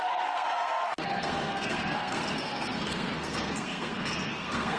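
Basketball game sound: a ball bouncing on a hardwood court amid players' shouts. The sound cuts off abruptly about half a second in and gives way to steadier court noise.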